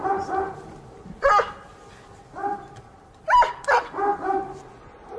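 A dog barking: a series of short calls, the loudest being a sharp bark about a third of the way in and two close together past the middle, with quieter yelps between them.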